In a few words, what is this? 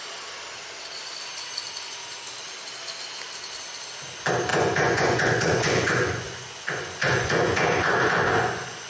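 power tool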